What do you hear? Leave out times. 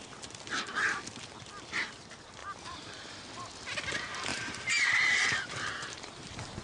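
Griffon and black vultures squabbling at a carcass: a string of harsh calls.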